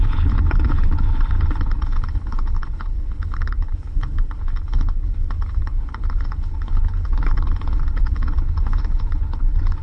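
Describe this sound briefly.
Suzuki Jimny driving over a rough dirt road.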